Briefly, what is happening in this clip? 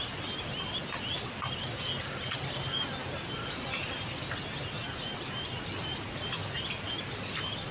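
Outdoor rural ambience: continuous small chirps of birds and insects, over a steady high insect whine. A few sharp clicks stand out.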